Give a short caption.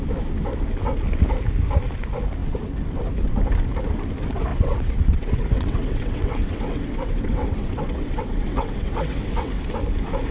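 Mountain bike rolling along a dirt trail, a steady rush of tyre and wind noise.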